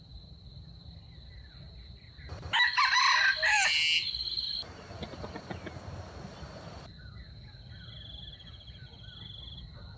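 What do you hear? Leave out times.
A red junglefowl rooster crows.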